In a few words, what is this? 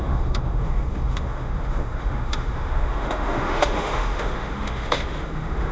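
car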